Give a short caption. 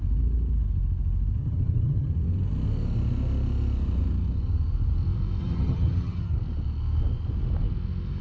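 Sinnis Terrain 125's single-cylinder four-stroke engine running while riding, its pitch rising and falling a few times with the throttle, under a heavy low rumble of wind on the microphone.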